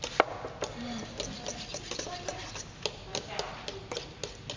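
Spoon stirring and mashing a thick banana batter in a stainless steel bowl: soft squelching with frequent, irregular clicks of the spoon against the metal bowl.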